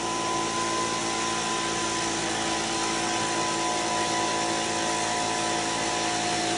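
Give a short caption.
Electric tomato-pollination cart running.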